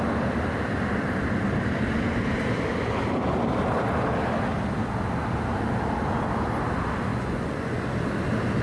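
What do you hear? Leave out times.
Traffic noise: a steady background of engines.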